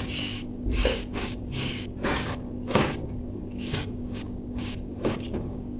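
A spoon stirring and tossing shredded vegetables in a plastic container: a run of short scraping, rustling strokes, irregular, one to two a second. A faint steady hum lies underneath.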